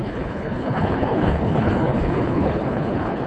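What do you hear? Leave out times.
Surf washing on a beach, with wind buffeting the microphone.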